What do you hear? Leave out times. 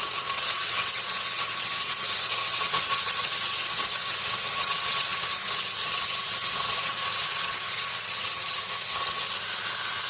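Makita cordless impact wrench hammering continuously as it turns a bearing-race installer, drawing a new bearing outer race into a VW T25 front hub. It stops sharply.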